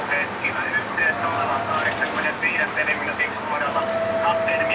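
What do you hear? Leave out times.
Inside a moving bus.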